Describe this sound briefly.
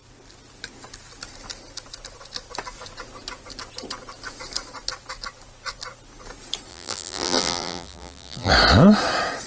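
Small plastic model parts being handled and screwed together with a small screwdriver: faint scattered clicks, taps and scratching.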